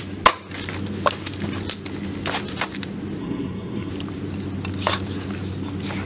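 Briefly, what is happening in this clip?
Large kitchen knife chopping raw beef on a wooden chopping board.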